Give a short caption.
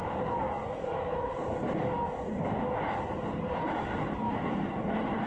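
Electric commuter train running, heard from inside the front car: a steady rumble of wheels on rail with a constant hum.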